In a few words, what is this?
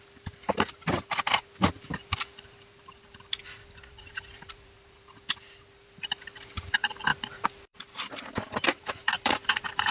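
metal plate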